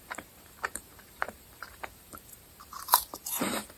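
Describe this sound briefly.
Close-miked eating of crisp meringue cookies: each fresh bite gives a loud brittle crunch.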